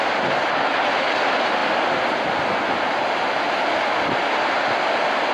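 Ocean surf breaking and washing up a sandy beach, a steady, even rush.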